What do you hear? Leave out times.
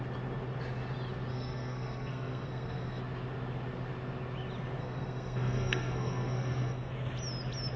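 Birds chirping.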